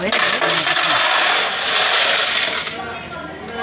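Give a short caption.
Snail shells clattering against a metal basin and each other as a basketful of snails is tipped in and stirred by hand in water.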